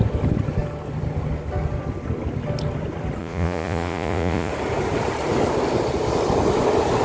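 Sea surf washing over a rocky shore, growing louder through the second half, with low wind rumble on the microphone in the first half.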